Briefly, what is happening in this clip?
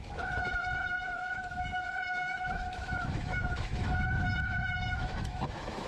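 Mountain bike disc brakes squealing in a loud, steady high tone while braking down a wet, muddy trail.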